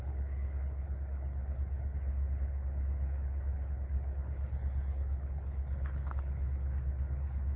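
Union Pacific diesel freight train approaching: a steady deep rumble of the locomotive and train, with no horn sounding.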